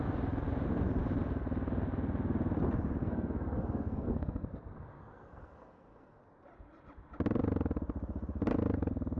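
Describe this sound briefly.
Motorcycle riding at speed: loud, steady wind rush on the bike-mounted microphone with the engine's drone underneath. Well into the ride it slows and goes much quieter.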